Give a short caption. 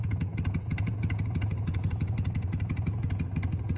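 Idling of a 2002 Harley-Davidson Sportster XLH883 Hugger, a rigid-mounted, carbureted, air-cooled OHV V-twin. The idle holds steady with no revving.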